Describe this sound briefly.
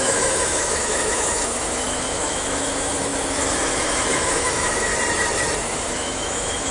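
Bandsaw running and cutting through wooden slats to finish their tenons.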